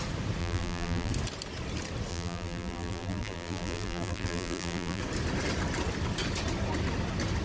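Steady low street rumble, with scattered sharp metallic clicks of tongs tapping a wheel-cake griddle and its cakes.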